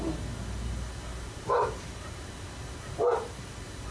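A dog barking in the background: two short single barks about a second and a half apart.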